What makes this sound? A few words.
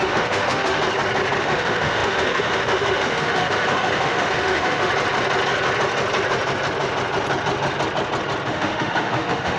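tractor engine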